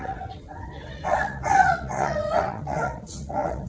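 A four-week-old bully puppy crying out in a run of high, wavering cries, starting about a second in and loudest about two seconds in, while it is dosed with dewormer.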